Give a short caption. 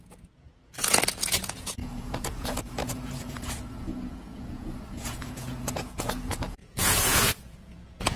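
Car tyre rolling slowly over objects on asphalt and crushing them, heard as several separate bursts of crackling, crunching and scraping, cut abruptly one after another.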